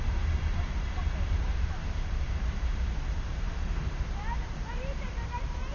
Train Passing By Medium Speed R to L Night Amb Fireworks Children
Multiple takes of a train passing by.
Field-Recording, Locomotive, Railway, Stereo, Train